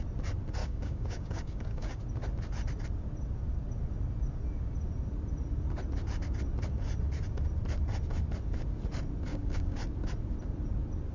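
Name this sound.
clicks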